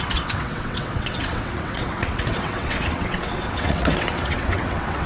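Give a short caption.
Cats crunching dry kibble from their bowls: faint chewing with scattered sharp clicks of kibble and teeth against the bowls.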